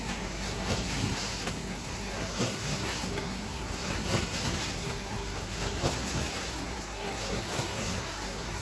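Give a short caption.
Vertical form-fill-seal chips packaging machine running: a steady low mechanical hum with a light clatter from its bagging and sealing cycles.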